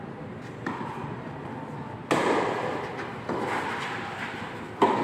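Tennis rally: about four sharp racket strikes and ball bounces, roughly a second to a second and a half apart, the loudest about two and four and a half seconds in, each ringing on in the echo of a large covered tennis hall.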